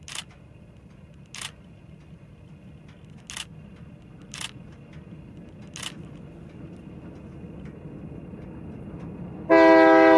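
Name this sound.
train horn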